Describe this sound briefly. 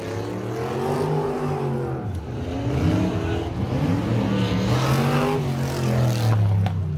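Drift car's engine revving hard.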